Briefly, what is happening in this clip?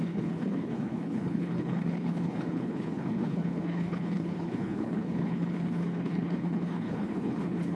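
Airbus A330-300 cabin noise during the climb after takeoff: a steady drone of jet engines and rushing air.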